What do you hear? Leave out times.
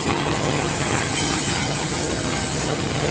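Double-stack intermodal well cars rolling past at close range: a steady, loud rumble of steel wheels on rail, with squealing from the wheels.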